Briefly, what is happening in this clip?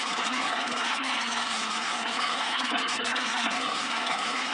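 Workshop machinery running steadily: an even, unbroken hum and hiss with no rhythm or breaks.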